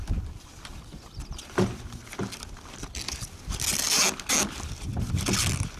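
Sail cloth rustling and scraping as a furled sail is handled and rolled on its spar, with a few light knocks; the loudest rustle comes about four seconds in.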